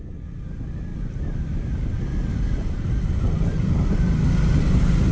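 Motorcycle on the move: engine running under wind noise on the microphone, mostly low-pitched and growing steadily louder.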